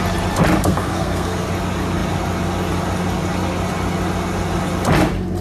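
Refrigerator door water dispenser filling a cup: a click as it starts, a steady stream of water for about four seconds, then another click as it stops.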